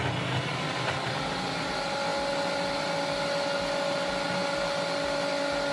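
Electric mixer grinder switched on with a sudden start, running at speed with a steady motor whine as it grinds boiled jackfruit seeds in its jar. It begins to wind down at the very end.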